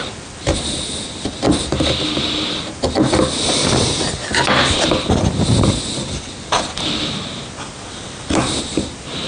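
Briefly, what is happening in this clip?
Bench chisel (vintage Stanley 750) hand-paring a walnut dovetail tail: irregular short scrapes of the blade shaving end grain and light clicks of steel on wood.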